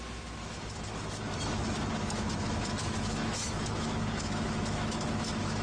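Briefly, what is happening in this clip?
Mahindra Arjun Novo 605 DI-i tractor's diesel engine running steadily while its rotary tiller churns the soil.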